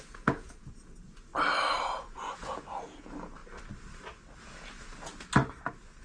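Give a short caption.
A man drinking beer from a can.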